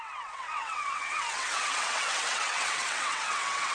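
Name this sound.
outdoor ambience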